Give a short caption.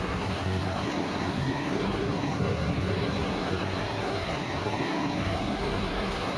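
A boat's engine running steadily under way, a constant low hum under an even rush of water and wind.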